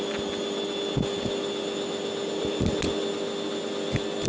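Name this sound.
washing machine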